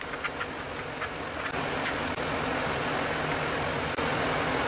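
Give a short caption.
Kitchen knife tapping and slicing through cabbage and onion on a plastic chopping board, in scattered light taps.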